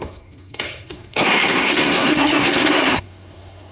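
Indian electric mixer grinder running in one short burst of about two seconds, then cutting off abruptly. A few light knocks of the jar being seated on the base come first.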